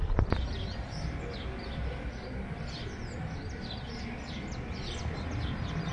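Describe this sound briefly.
Small birds chirping outdoors, many short quick calls one after another, over a low rumble of wind or handling noise.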